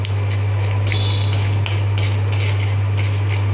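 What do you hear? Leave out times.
Mustard seeds, chana dal and urad dal sizzling and crackling in hot oil in a steel kadai while a metal ladle stirs and scrapes the pan, over a steady low hum. The seeds are spluttering well, the sign that the tempering is done.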